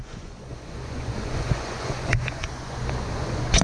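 Wind rumbling on a dog-mounted GoPro's microphone over the steady rush of a shallow creek, with a few short sharp clicks and knocks, the loudest a little before the end.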